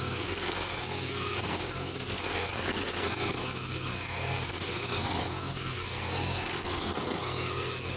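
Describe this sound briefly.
Petrol brush cutter's engine running at high revs as its nylon line whips through grass, with a steady high hiss.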